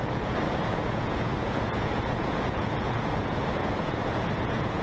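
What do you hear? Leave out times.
Light single-engine propeller aircraft in flight, heard from a camera mounted outside the airframe: a steady rush of wind over the microphone with the engine and propeller running beneath it.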